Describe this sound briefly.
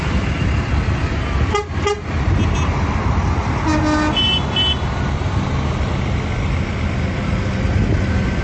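Tractors and other heavy vehicles in a slow procession passing close.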